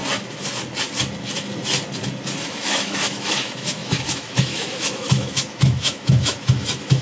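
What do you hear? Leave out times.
Paper towel rubbing and rustling as it wipes a clamped kitchen knife and the metal clamp of a guided knife sharpener, among many small clicks of hands handling the metal parts.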